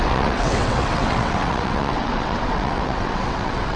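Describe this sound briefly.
Steady road traffic on a busy city avenue: cars, buses and trucks passing in a continuous rumble.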